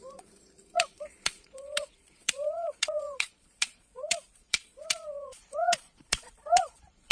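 Sharp clicks and snaps of dry sticks being handled and stacked into a fire pile, coming irregularly. A short rising-and-falling animal call repeats about once a second.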